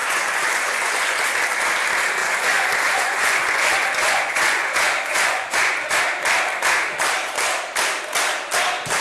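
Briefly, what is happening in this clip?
Audience applauding.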